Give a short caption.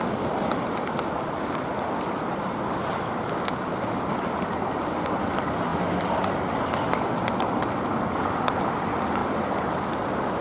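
Steady rushing wind noise on the microphone over harbour water, an even hiss with no engine note or other distinct sound standing out.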